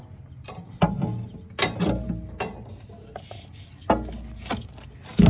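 An old car battery being handled and worked loose in a steel battery box: a series of irregular clunks and knocks with scraping between them.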